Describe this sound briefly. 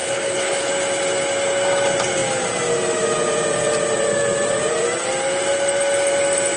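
DIY CNC lathe's spindle running, spinning a galvanized pipe tee in a three-jaw chuck while a 5 mm drill bores a hole for tapping.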